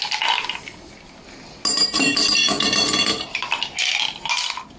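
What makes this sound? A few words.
liquid pouring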